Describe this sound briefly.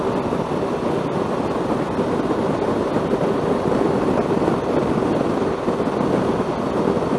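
Motorcycle on the move: the engine runs at a steady hum under heavy wind and road noise.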